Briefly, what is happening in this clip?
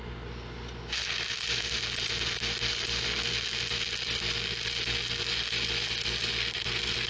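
Stick welding with 3/32-inch 7018 rod: a few clicks.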